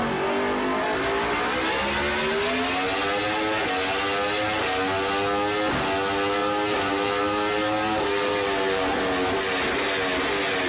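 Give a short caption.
Aprilia RSV4 R's V4 engine with an SC-Project exhaust, revving hard on a dyno.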